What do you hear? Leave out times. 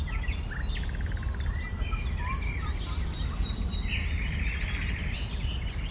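Several songbirds singing and calling at once, some in runs of fast repeated high notes, over a steady low background rumble.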